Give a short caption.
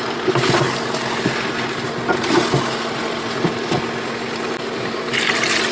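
Chicken pieces frying in oil and spice paste in a nonstick pan, with a steady sizzle.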